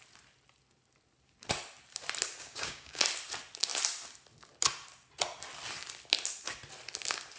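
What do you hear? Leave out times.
Hands kneading, stretching and folding fluffy pink slime packed with foam beads: a dense, irregular run of sticky crackles and pops. There are two short silent breaks.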